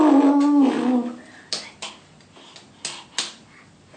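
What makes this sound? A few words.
hand slaps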